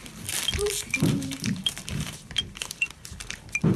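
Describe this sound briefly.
Plastic snack wrapper crinkling and crackling as a Pocky packet is snipped open with scissors and handled, with a few brief murmured voice sounds.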